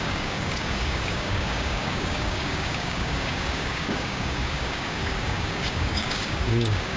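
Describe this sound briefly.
Steady outdoor background hiss.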